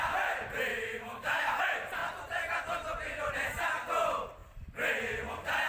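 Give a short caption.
A platoon of Brimob Gegana police officers shouting a yel-yel, a rhythmic military group chant and war cry in unison.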